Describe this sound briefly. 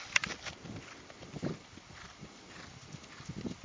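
Hoofbeats of a barefoot Appaloosa–Thoroughbred cross mare moving on a dirt arena under a rider: irregular dull thuds with a few sharper clicks.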